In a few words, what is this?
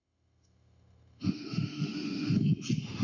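room noise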